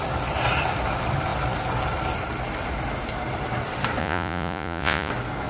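Steady cooking noise from a two-burner gas stove, with spaghetti boiling in a steel pot and ground pork starting to cook in a frying pan. Two light knocks come about four and five seconds in, the second one louder.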